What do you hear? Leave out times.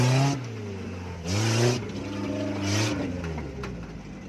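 Off-road jeep engine revving up and down again and again while driving through a muddy, rutted track, with scattered knocks in between.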